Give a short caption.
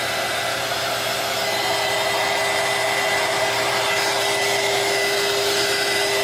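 Handheld heat gun running steadily, its fan blowing with a steady whine, passed over freshly epoxied tumblers to pop bubbles in the epoxy.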